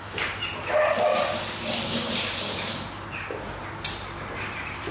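Kitchen tap running for about two seconds as hands are wetted to keep the sushi rice from sticking, with a short pitched sound just before it starts.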